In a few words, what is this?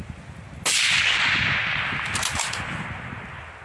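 rifle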